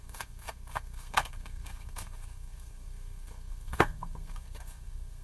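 Tarot cards being shuffled and handled by hand: a run of light, irregular clicks and flicks of card edges, with sharper snaps about one and a half seconds in and again about four seconds in.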